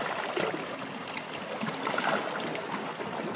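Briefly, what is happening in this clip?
Running water trickling steadily.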